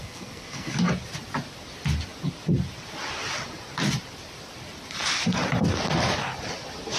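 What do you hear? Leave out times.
A red fox scampering about a straw-floored pen: scattered paw thumps and knocks.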